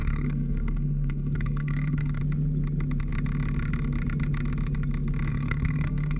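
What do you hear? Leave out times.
Off-road vehicle's engine running at a steady cruising speed, its hum holding an even pitch as it travels a snow trail.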